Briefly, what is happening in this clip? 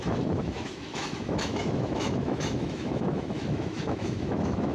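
ICF passenger coaches rolling along the track, heard at an open coach door.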